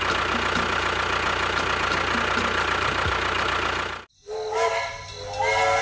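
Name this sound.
train whistle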